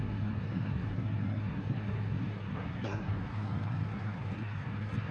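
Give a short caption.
Liebherr LTM 1500 mobile crane's diesel engine running steadily at a low hum.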